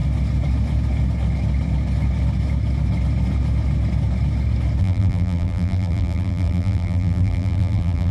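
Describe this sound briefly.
Big-block Chevrolet V8 engines, a 468 and a 472 cubic inch, idling steadily through their exhausts.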